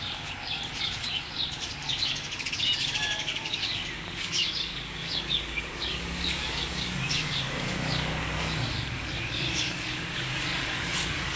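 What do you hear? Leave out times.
Small birds chirping and twittering again and again, over a steady low rumble.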